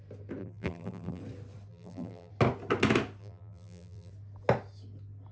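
Kitchen clatter while spices are added to a tempering: a few sharp knocks and clinks of containers and utensils, the loudest cluster about two and a half seconds in, over a steady low hum.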